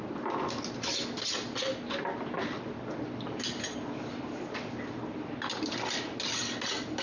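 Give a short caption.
Metal screw bands being twisted onto glass canning jars and tightened finger tight: runs of quick clicks and scrapes as the bands turn on the threads, with the jars clinking as they are handled.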